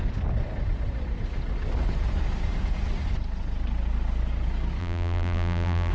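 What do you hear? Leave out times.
A 4x4's engine pulls through deep flood water while water rushes and sprays around the body.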